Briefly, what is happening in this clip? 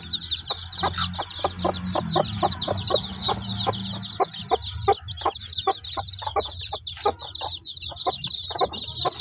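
Day-old chicks peeping constantly in high, falling notes while the broody hen clucks low and rapidly beside them.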